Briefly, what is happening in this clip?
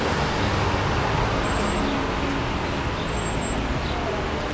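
Street traffic noise, a steady low rumble.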